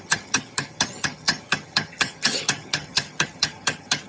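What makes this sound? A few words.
hammer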